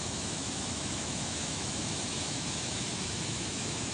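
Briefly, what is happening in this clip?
Steady, loud rush of a large waterfall heard from close above its brink, the Lower Falls of the Yellowstone River.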